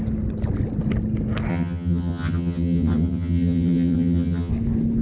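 Wind on the microphone and choppy water slapping a kayak, under a steady low hum, with scattered small clicks and crinkles from a plastic bait bag being handled.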